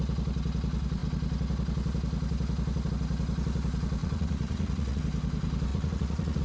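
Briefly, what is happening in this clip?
Royal Enfield Continental GT 650's 648 cc parallel-twin engine idling steadily, with an even, rapid pulse.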